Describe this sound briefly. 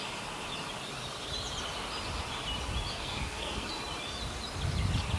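Several songbirds chirping and trilling.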